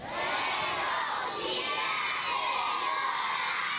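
A crowd of schoolchildren shouting a greeting back in unison, their many voices drawn out together for about three and a half seconds before fading.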